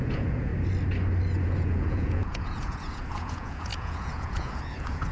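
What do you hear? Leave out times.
Steady rush of wind and road noise from a bicycle being ridden, with the low hum of car traffic on the road alongside rising and falling.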